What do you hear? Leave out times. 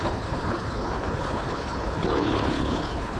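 Steady rushing of a fast-flowing river.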